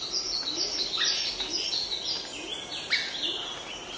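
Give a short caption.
Wild birds singing.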